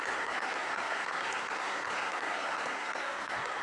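A large audience applauding, a dense patter of many hands clapping that holds steady and then eases off near the end.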